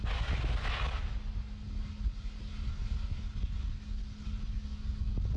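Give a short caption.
Pad microphone ambience beside a fuelled Falcon 9 rocket venting liquid-oxygen boil-off.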